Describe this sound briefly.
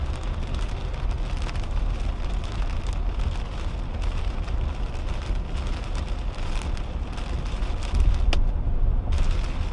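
Heavy rain hitting a 2010 Toyota Camry's windshield and roof at highway speed, an even hiss over the steady low rumble of tyres on the wet road, heard from inside the cabin.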